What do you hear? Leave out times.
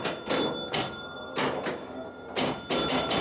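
1966 Gottlieb Cross Town electromechanical pinball machine in play: repeated bursts of rapid clicking and clacking from its relays, score reels and stepping units. After several of the bursts, its scoring bells ring on and fade away.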